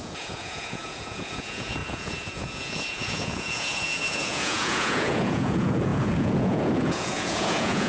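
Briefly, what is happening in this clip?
F-35 Lightning II fighter jets' F135 turbofan engines on a carrier flight deck.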